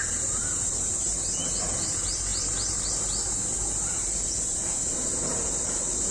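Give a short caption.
A steady high insect drone with small birds calling over it.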